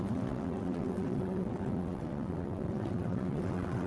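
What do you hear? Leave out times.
Mitsubishi Fuso Aero Star bus's engine drones steadily with road noise, heard from inside the cabin as the bus drives along.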